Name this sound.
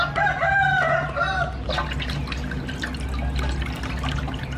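rooster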